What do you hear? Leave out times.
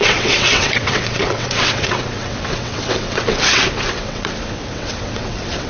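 Shetland sheepdog puppy chewing a toy hedgehog while lying in a cardboard box: irregular scratchy clicks, crackles and rustles from teeth on the toy and the cardboard, coming in uneven clusters.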